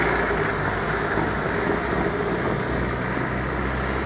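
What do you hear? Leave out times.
Road traffic driving past.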